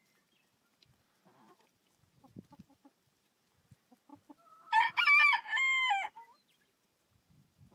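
A rooster crows once, about five seconds in: a single loud call of about half a second in two joined parts, falling at the end. Faint, scattered soft clucks from hens feeding close by come before and after it.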